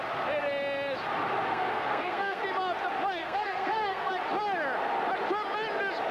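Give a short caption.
Speech.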